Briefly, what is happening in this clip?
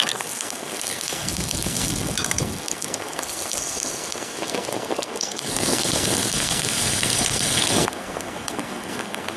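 Wood campfire crackling and popping with many sharp snaps.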